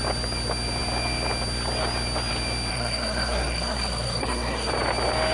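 Mitsubishi Pajero rally car driving fast over desert sand, heard from inside the cabin: a steady engine and road drone with a few short knocks and a thin, steady high whine over it.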